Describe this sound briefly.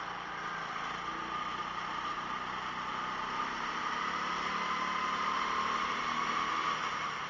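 Racing kart engine running at speed, its pitch climbing and dropping again several times as the kart accelerates and slows.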